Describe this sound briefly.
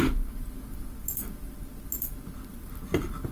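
Computer mouse clicking, a handful of separate clicks at irregular intervals.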